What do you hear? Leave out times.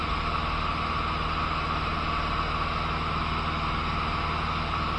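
Cessna 150's four-cylinder Continental O-200 engine and propeller running steadily in level flight, heard inside the cabin under a constant rush of airflow noise.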